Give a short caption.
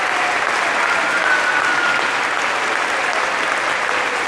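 Audience applauding.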